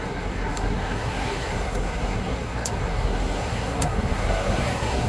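Steady low rumble of an engine idling, with a few faint clicks.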